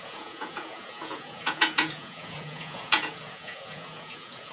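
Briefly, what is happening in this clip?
Close-up eating sounds: wet chewing and sharp, irregular mouth-smacking clicks from someone eating raw shrimp and rice by hand, over a steady hiss.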